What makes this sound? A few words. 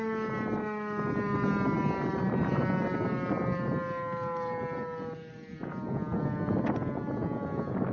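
tornado siren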